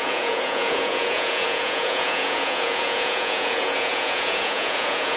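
Pellet bag-packing machine line running: a steady, dense machine noise with a constant hum underneath and no breaks.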